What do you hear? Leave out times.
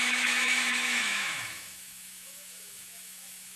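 Electric blender running as it purées tomatoes with water and tomato paste.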